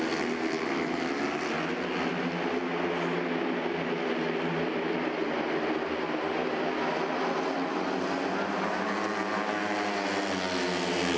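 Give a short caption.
Four speedway bikes racing, their 500 cc single-cylinder methanol-fuelled engines rising and falling in pitch over and over as the riders accelerate and ease off around the oval.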